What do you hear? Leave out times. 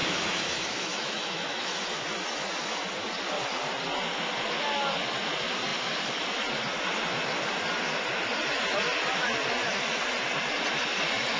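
Airbus A320 jet noise on the ramp during pushback.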